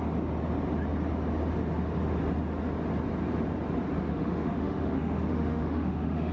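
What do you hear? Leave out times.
Steady cabin noise of an Airbus A321 in flight: an even rush of airflow and engine noise with a constant low hum underneath, unchanging throughout.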